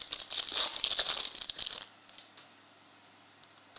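Foil wrapper of a Prizm football trading-card pack being torn open and crinkled, stopping about two seconds in; after that only a few faint ticks as the cards are handled.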